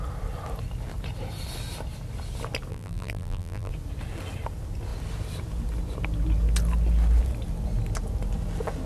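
Close-miked chewing of a breakfast chaffle sandwich: soft mouth sounds and small clicks over a steady low rumble. The rumble swells louder for a second or so about six seconds in.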